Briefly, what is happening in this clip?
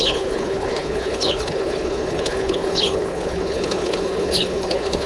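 Small birds chirping in short, repeated high notes over a steady pitched hum.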